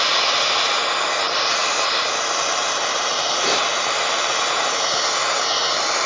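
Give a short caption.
Handheld propane torch burning with a steady hiss, its blue flame played over a lump of snow.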